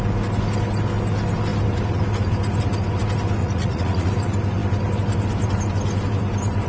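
Steady low engine hum heard inside a bus cabin.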